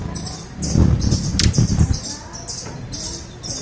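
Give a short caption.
Hummingbirds at a feeder.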